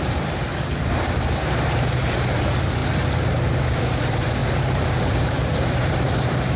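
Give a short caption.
Large motor yacht cruising slowly past.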